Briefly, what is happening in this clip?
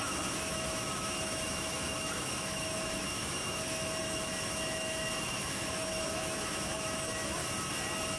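Steady whine and rumble of a parked jet airliner, several steady tones over a broad, even roar.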